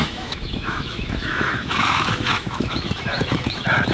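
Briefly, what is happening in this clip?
Hoofbeats of several horses and a pony moving around a sand-and-gravel arena under saddle: many quick, uneven, soft thuds that overlap.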